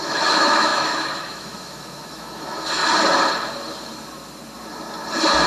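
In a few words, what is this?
sea waves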